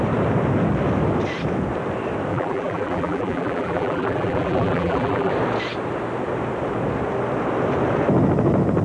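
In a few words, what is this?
helicopter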